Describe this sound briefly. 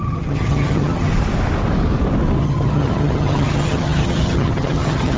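Wind buffeting a GoPro Hero 7's microphone at speed, mixed with the steady scrape of edges carving over groomed snow on a fast downhill run.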